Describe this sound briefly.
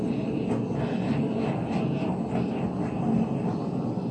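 Hand-held electric hot-air blower, of the hair dryer or heat gun kind, running steadily: a loud, even rush of air over a motor hum with a thin high whine.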